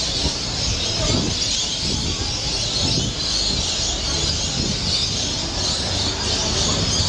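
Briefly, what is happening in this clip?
A large flock of parrots calling together in palm trees, an evening roosting chorus heard as a dense, unbroken high-pitched din. A low rumble comes and goes underneath.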